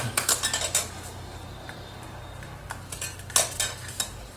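Aluminium wire scraping and clicking as it is worked through a small drilled hole in a wooden spatula, the wire a bit thick for the hole. There is a quick cluster of scratchy clicks in the first second and a couple more about three and a half seconds in.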